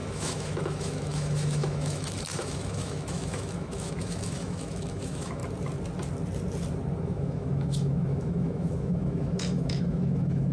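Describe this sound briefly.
Scattered clicks and light knocks of objects being handled.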